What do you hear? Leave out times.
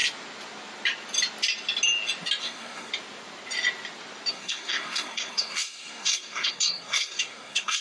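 Metal hand tools clinking and tapping against the engine block and main bearing cap as the rear main cap bolts are loosened and the cap is worked free.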